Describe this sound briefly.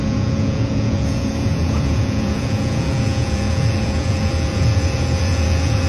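Cleereman log carriage and headrig saw running while sawing white oak.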